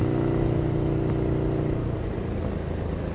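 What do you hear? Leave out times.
Ducati Scrambler Nightshift's air-cooled L-twin running through a Zard Zuma Euro5 slip-on exhaust on the move.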